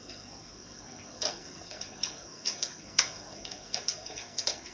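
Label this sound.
ticking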